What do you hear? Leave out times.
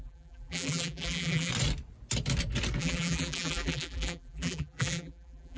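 Irregular handling noises, a run of clicks, clatters and rustles, of LEGO sets and their packaging being moved about.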